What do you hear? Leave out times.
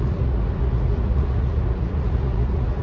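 Steady road and wind noise of a car driving at highway speed: a deep, even rumble with a faint steady hum above it.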